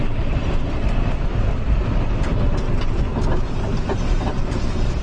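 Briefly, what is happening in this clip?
Tractor engine running steadily under way, heard inside the cab, with a constant low drone and many small rattles and knocks as the tractor jolts over a rough dirt track and field stubble.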